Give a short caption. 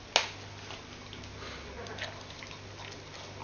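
A beagle eating from a bowl on the floor: chewing, with sharp clicks now and then.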